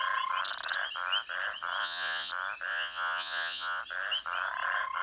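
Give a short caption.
A chorus of several frog species calling at a breeding pond at night: dense trilling and clicking.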